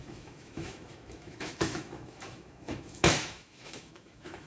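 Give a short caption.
Large cardboard carton being shifted and handled on a stack: dull knocks and scraping of cardboard against cardboard.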